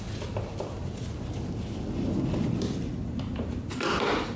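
A screwdriver working the screws of a plastic ATV air box lid: low handling and turning noise, then two short, louder scrapes of tool on plastic about four seconds in.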